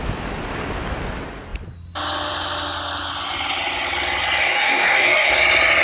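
Waves washing on a beach, cut off abruptly about one and a half seconds in. Then the steady whine of a radio-controlled toy tractor's small electric motor and gearbox as it drives, slowly growing louder.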